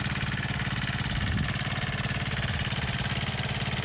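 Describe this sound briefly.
BCS self-propelled sickle bar mower's engine running steadily while the front cutter bar mows tall grass.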